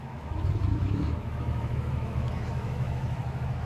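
Low, steady engine rumble that comes up about half a second in and then holds.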